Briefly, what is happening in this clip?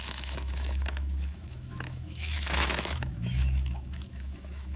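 Plastic chip bag crinkling and tortilla chips crunching as fingers dig into the bag.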